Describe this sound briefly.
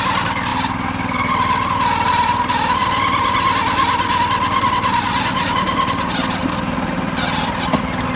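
Motorised bamboo train (norry) running along the rails: a steady engine and rattle.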